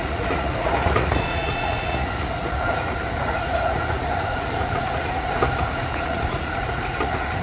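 Electric commuter train running on rails, heard from inside the front car: a steady rumble of wheels on track under a continuous whine, with occasional clicks over rail joints. About a second in, a brief high tone sounds for about a second.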